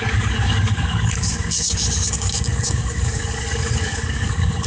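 Crinkling plastic packaging being handled: a run of sharp rustles about a second in, lasting under two seconds, over a low steady rumble.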